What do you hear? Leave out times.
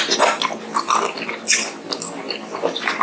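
Close-miked chewing of handfuls of rice and fish curry eaten by hand, with many irregular sharp wet mouth clicks.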